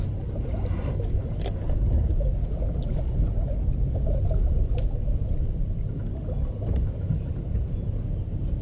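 Loud, uneven low rumble of wind and choppy water around a fishing boat, with a few light clicks about one and a half and two and a half seconds in.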